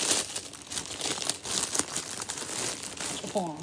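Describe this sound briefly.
Clear plastic packaging crinkling and rustling as it is handled and pulled open to unwrap a pair of baby shoes.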